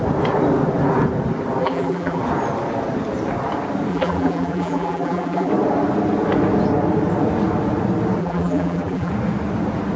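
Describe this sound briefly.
Outdoor background noise: a loud, steady low rumble with a few faint clicks and brief high chirps.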